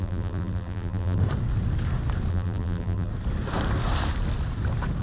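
Wind buffeting the microphone over choppy sea, with water washing and slapping against the boat's hull. A louder splash of spray comes about four seconds in.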